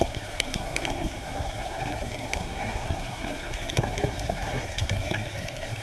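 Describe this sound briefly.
Muffled underwater sound picked up by a camera under the water over a coral reef: a steady low rushing and sloshing of water with scattered small clicks.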